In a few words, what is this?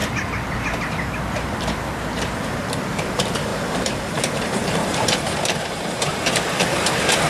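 miniature train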